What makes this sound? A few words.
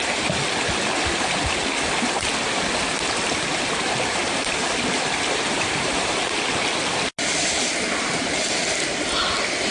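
water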